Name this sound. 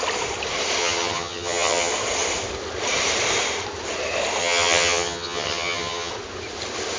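water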